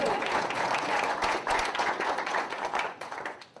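Audience applauding with many hands clapping, dying away near the end.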